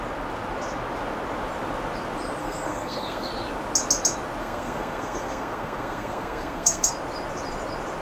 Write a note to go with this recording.
early autumn morning in ginostra, stromboli. i missed the donkeys.